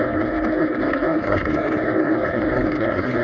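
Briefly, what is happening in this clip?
Steady drone of a bicycle in motion, picked up by a camera mounted on the bike: rolling and wind noise.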